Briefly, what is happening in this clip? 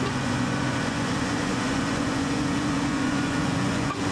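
Diesel engine of a loaded Hino 500 tandem-axle truck running at steady revs as the truck moves past.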